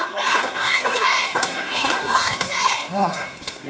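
Children in the crowd shouting and calling out over one another, high-pitched and continuous, with a few sharp smacks among them.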